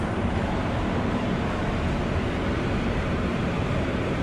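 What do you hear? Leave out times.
Paint spray booth's ventilation fans running: a steady, loud rush of moving air.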